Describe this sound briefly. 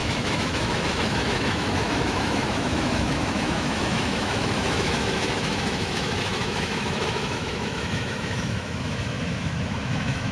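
Freight train passing close by, its tank cars, covered hoppers and boxcars rolling on steel rail in a steady rumble, with wheels clicking over the rail joints.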